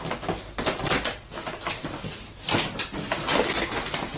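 Crinkly rustling and handling of shopping bags and packaging, in irregular bursts.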